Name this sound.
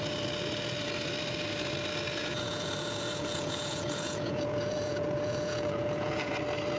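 wood lathe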